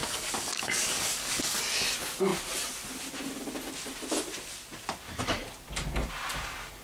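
Scattered knocks, bumps and rustles of a person getting up and moving off, the sharpest about two and a half seconds in and a low thump about five and a half seconds in.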